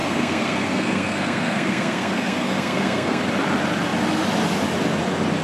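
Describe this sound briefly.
Maryland State Police medevac helicopter running: a steady rush of rotor and engine noise with a faint high whine.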